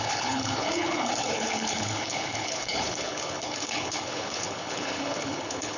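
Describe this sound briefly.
Discs of gol gappa dough sizzling steadily as they deep-fry in hot oil.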